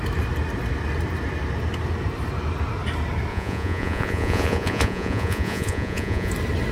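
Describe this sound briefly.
Steady low rumble of a car heard from inside its cabin in an automatic car-wash bay.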